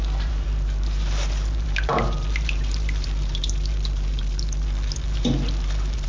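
Ultrasonic cleaner running with a steady buzzing hum and a fine sizzling hiss in the water. The wire-mesh basket is lifted out and clanks against the steel tank about two seconds in and again about five and a half seconds in, with water dripping back into the bath between the knocks.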